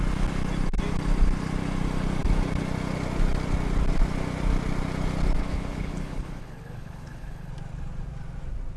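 Tuk-tuk's motorcycle engine running steadily under way, with a low rumble, heard from the passenger seat; it fades lower about six and a half seconds in.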